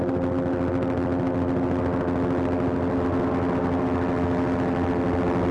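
Helicopter in flight: a loud, steady engine drone with a fast, even rotor chop.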